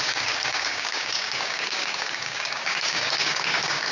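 Audience of schoolchildren and adults applauding, many hands clapping at once, easing off slightly near the end.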